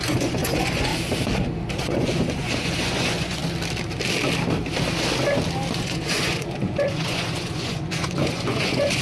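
Rustling and crackling handling noise from a hand-held phone rubbing and knocking as it is carried, with scattered clicks over a steady low hum.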